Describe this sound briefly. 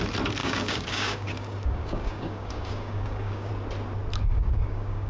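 Knife cutting through a charred, crusty chicken breast on baking paper.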